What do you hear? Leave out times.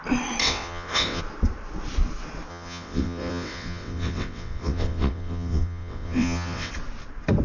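Clinks, knocks and rustling as tools, a cord and a drop cloth are handled inside a kitchen sink cabinet.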